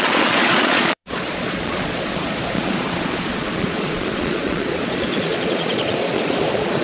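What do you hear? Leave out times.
Rushing water of a stream or waterfall, loud and steady.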